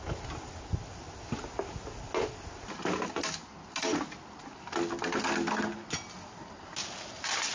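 Green bamboo poles knocking and clattering against each other as they are picked up and gathered, in irregular hollow knocks with a short ringing clatter about halfway through. Leafy bamboo stems rustle near the end.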